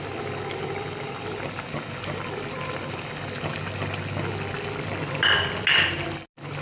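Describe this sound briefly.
Thick prawn curry gravy bubbling and sizzling in a pan as it simmers down, with a few sharp clicks and knocks of a spoon against the pan.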